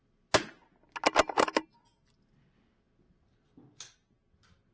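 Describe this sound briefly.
.22 LR rimfire rifle firing.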